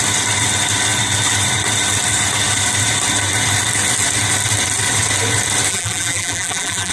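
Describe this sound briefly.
Electric liquid mixer running steadily, its motor and drive humming with several steady tones while the stirring shaft churns liquid in a plastic drum.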